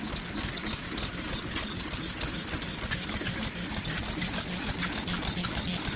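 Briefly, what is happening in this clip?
A 1930s SYOKI single-cylinder stationary oil engine (2.5–3.5 hp, about 560–690 rpm) running steadily at slow speed, a rapid, even clatter of valve and igniter clicks over the low beat of its firing.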